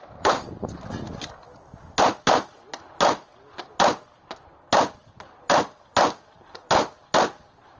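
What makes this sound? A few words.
pistol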